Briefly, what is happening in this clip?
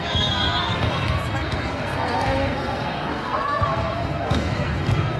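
Volleyball match din: many overlapping voices of players and spectators.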